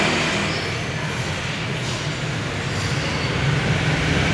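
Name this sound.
road traffic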